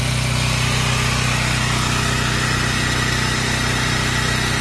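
Small gasoline engine of an earth auger idling steadily, an even hum with no change in speed.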